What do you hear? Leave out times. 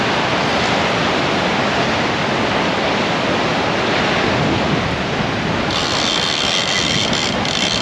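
Steady rushing of ocean surf mixed with wind on the microphone.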